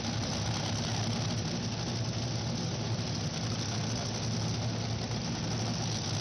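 Top Fuel dragsters' supercharged, nitromethane-burning V8 engines idling on the starting line, loud and steady with no launch or rev.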